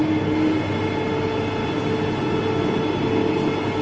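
Metal lathe running, its spinning chuck giving a steady hum with several steady tones; one lower tone drops out about a second in.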